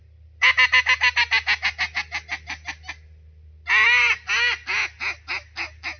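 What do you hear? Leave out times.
Hand-blown duck call imitating a mallard hen: repeated series of quacks, each series starting loud and tapering off.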